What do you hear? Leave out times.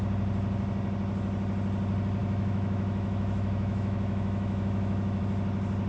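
A boat's engine running steadily under way, a constant loud low drone that does not change in pitch or level.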